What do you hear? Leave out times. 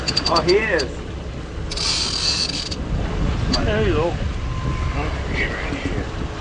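Fishing reels being worked against hooked fish.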